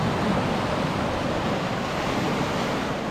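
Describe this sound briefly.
Baltic Sea surf.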